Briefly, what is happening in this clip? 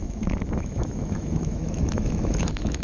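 Wind buffeting a GoPro's microphone as a steady low rumble, with raindrops tapping sharply and irregularly on the camera housing during a downpour while cycling.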